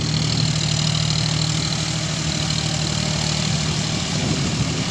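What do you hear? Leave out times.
John Deere 5050D tractor's three-cylinder diesel engine running steadily as it pulls a rotary tiller through a flooded paddy, a continuous drone with a few short knocks.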